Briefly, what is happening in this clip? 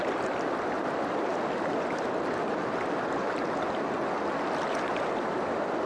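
River water flowing and swirling over rocks in a shallow stream: a steady, even rushing, with a few brief small splashes now and then.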